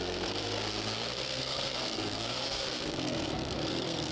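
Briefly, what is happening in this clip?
Honda CRF450X single-cylinder four-stroke dirt bike engine being ridden hard, its pitch rising and falling with the throttle.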